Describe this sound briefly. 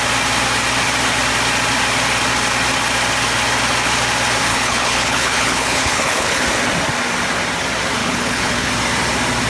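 Engine of an AC 2030DE aircraft ground air-conditioning cart running steadily, a loud, even engine hum with the cart's machinery noise over it.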